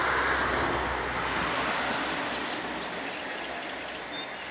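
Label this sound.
vehicle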